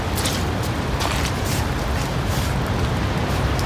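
Steady rain falling, with scattered faint ticks of drops.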